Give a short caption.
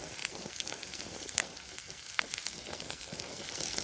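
Food sizzling in a frying pan: a steady hiss with a few sharp pops.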